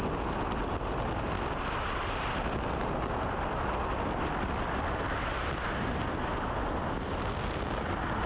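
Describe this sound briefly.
Freefall wind rushing loudly and steadily over a helmet-mounted camera's microphone during a skydive.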